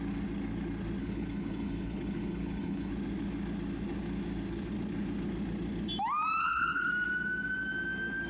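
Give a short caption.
Volvo FL fire engine's diesel engine running steadily as it pulls out.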